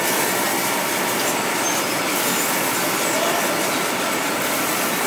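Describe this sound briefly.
Talay TSKF-7000 nut roasting machine running: a loud, continuous mechanical rattle with a fast, even clatter and a steady hum.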